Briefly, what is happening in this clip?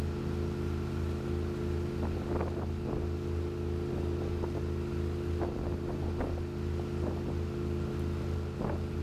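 Tour boat's engine running at a steady cruise, a constant low drone.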